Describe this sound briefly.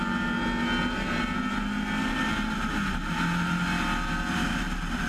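MGA race car's four-cylinder engine running hard at racing speed, heard from the open cockpit. Its pitch rises and falls as it is driven through corners and onto a straight, over a steady rush of wind.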